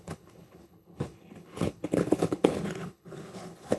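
A blade slitting the packing tape on a cardboard box: scratchy scraping and tearing of tape and cardboard with a few sharp clicks, busiest about two to three seconds in.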